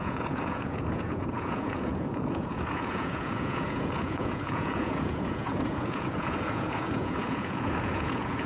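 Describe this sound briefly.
Mountain bike rolling along a gravel forest trail.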